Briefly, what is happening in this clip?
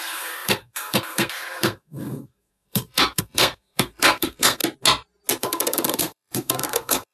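Small magnetic balls clicking and snapping together in quick bursts, with stretches of scraping as the balls are slid and pressed into place.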